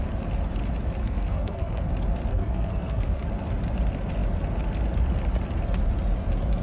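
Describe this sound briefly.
Steady rumble and hiss of a car driving on a rain-wet road, with low road and tyre noise.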